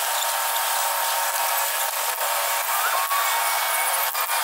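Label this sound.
spray can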